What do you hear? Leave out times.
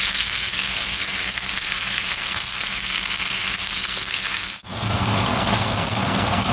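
Bacon strips frying on a griddle.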